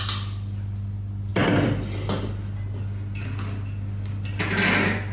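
Silicone spatula scraping and knocking against a stainless steel mixing bowl as batter is emptied into a cake tin, with one sharp metallic knock a little under one and a half seconds in. Near the end comes a longer scrape as the batter is spread in the pan, all over a low steady hum.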